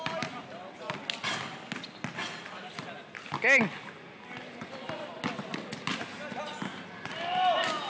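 A basketball bouncing on an outdoor hard court, a scatter of irregular knocks, with a loud shout about halfway through and another call near the end.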